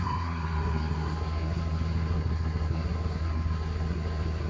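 5.9 Cummins common-rail diesel of a 2005 Dodge Ram idling steadily just after start-up, on a custom 12-valve tune: 800 rpm idle with a single injection event and no pilot injection, so it sounds like an older 12-valve Cummins. A brief steady beep for about a second near the start.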